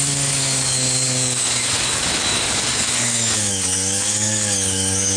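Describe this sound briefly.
Maruyama NE500 two-stroke brushcutter with a 10-inch, 40-tooth circular blade cutting into a log: the engine runs at high revs, its pitch sagging and wavering as the blade loads up in the wood.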